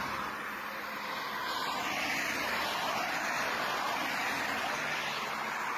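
Highway traffic noise: cars passing at speed, a steady rush of tyres and engines that swells about one and a half seconds in and holds.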